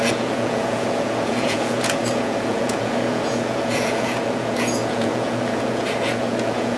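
Short scratchy strokes of a paint marker's tip drawn across a paper journal page, about eight separate strokes over several seconds, over a steady low hum.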